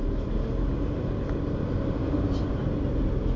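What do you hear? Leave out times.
Mercedes-Benz Citaro facelift city bus's engine idling while the bus stands still.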